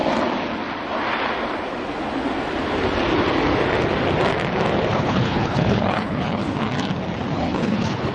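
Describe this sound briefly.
F-22 Raptor's twin Pratt & Whitney F119 afterburning turbofans roaring as the jet manoeuvres overhead.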